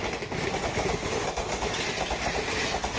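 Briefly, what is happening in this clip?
A WAP-7 electric locomotive sounds its horn continuously as it approaches at high speed.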